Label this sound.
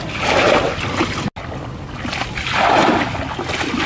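bucket splash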